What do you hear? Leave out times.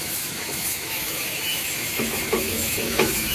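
Cylinder boring machine running as its boring bar cuts the bore of an air-cooled motorcycle cylinder.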